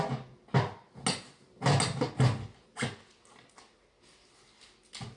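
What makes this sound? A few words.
wooden box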